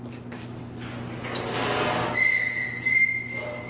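Stainless-steel utility cart rolling on its casters. The rolling noise swells, and about halfway in a steady high-pitched whine sets in over a constant low hum.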